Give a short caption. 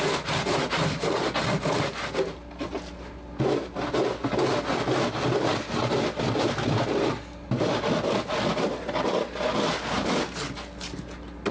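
Plastic snow shovel scraping and chopping at ice and slush on pavement, in repeated rough strokes with a couple of short pauses.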